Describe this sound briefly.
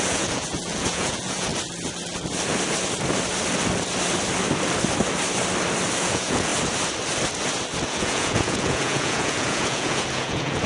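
Polaris Rush Pro-R two-stroke snowmobile riding along at steady speed, its engine drone under heavy wind rush on the microphone.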